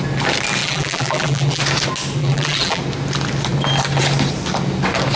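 Crinkling and rustling of plastic packaging and paper as an instant noodle bowl's paper lid is peeled back and the wrapped noodle block and sauce packets are taken out. A steady low hum runs underneath.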